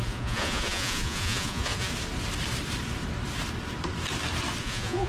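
Cardboard box and packing material rustling as an exhaust header is lifted out of its packaging, with a few sharp knocks: one about one and a half seconds in and a small cluster near the end. A steady low rumble sits underneath.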